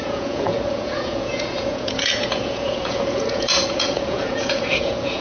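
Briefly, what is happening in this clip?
A few separate clinks and knocks of kitchen utensils against a plastic mixing bowl while ceviche is being prepared, over a steady hum.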